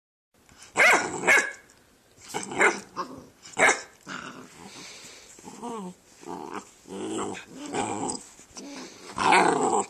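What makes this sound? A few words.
dog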